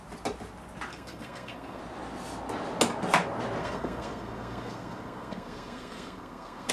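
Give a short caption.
A few faint, scattered clicks and knocks of a metal bar clamp being slid and set against an MDF cabinet.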